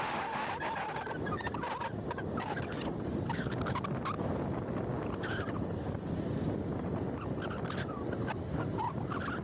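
Wind rumbling steadily on a phone microphone, with short scattered shouts over it.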